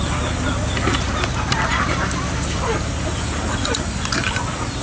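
Chickens clucking, with a few light clicks about four seconds in, over a steady low hum.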